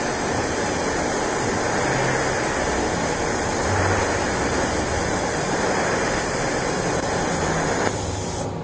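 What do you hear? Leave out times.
TIG welding arc at about 90–95 amps hissing steadily as an open root pass is run up a vertical plate joint.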